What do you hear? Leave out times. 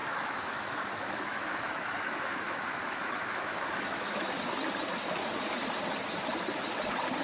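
Rainforest stream rushing over rocks and small cascades.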